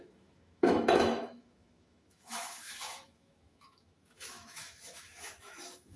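Scrubbing and rubbing as cleaning paste is worked onto a gas stove's burners with a sponge, in several short bursts, with a loud metallic clatter about half a second in.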